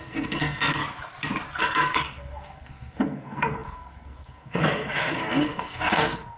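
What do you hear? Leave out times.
Metal spatula scraping and clinking against a small non-stick frying pan as the cooked omelette is lifted out.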